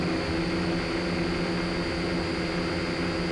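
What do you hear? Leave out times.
Syma X5C quadcopter's four small brushed motors and propellers whining steadily, heard close up through the drone's own onboard camera.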